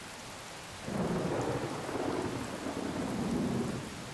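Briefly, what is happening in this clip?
Thunderstorm.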